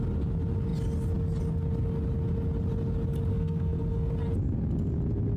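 Airliner cabin noise on the landing approach: a loud, steady rumble of jet engines and rushing air, with a steady hum that fades about four and a half seconds in.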